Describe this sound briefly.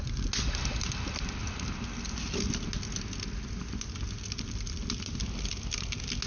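Large cooking pots of steaming food: faint liquid sloshing and bubbling with scattered clinks and knocks of metal.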